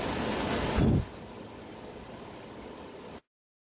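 Steady hiss of rain falling, broken about a second in by a single loud low thump, after which the rain is much fainter; the sound cuts off abruptly shortly before the end.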